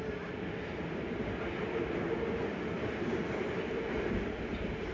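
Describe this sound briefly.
Yokohama Blue Line 3000A subway train running through a tunnel, heard from inside the car.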